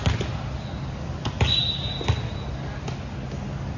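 A volleyball bouncing on a gym floor: several irregular thuds echoing in a large hall. A short, steady, high whistle sounds about halfway through.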